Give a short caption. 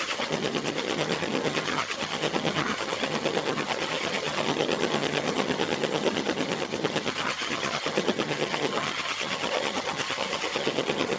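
Kaman K-MAX K-1200 helicopter running on the ground, its intermeshing twin rotors turning with a fast, steady chop over the hiss of its turboshaft engine.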